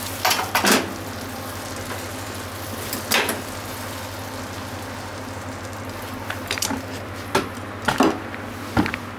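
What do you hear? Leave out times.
Thick fried tofu and okra in a soy sauce glaze sizzling steadily in a frying pan. Chopsticks click and knock against the pan several times as the food is stirred.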